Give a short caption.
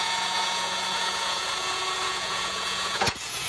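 Kainuo 4003 handheld tile cutter with a 110 mm diamond blade running under load as it cuts through a glazed ceramic tile.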